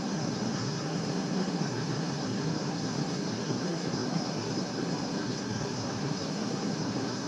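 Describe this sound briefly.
Steady hiss with a faint electrical hum and no distinct events: background room tone and recording noise.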